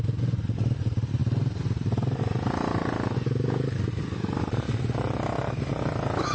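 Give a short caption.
A heavily loaded dirt motorcycle's engine running at low revs as it is eased over a rocky track.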